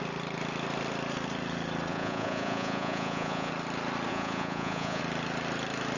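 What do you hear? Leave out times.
Walk-behind brush hog's gasoline engine running steadily while it is pushed through tall grass and small saplings.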